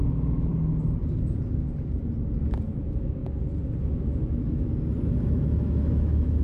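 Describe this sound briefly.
A small village bus under way, heard from inside the cabin: steady engine drone and road rumble.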